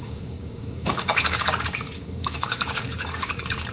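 Paintbrush swished and tapped in a water jar: quick, irregular splashy clicks starting about a second in, with a short pause partway through.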